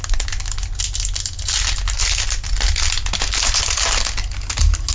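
A Topps Chrome Platinum Anniversary trading-card pack wrapper being crinkled and torn open by hand, a run of crackles and rips.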